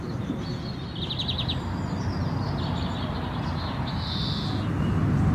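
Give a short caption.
Small birds chirping.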